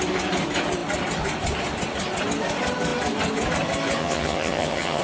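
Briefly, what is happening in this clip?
Engine of a tractor-mounted borewell drilling rig running steadily, with a fast, even mechanical beat and no pauses.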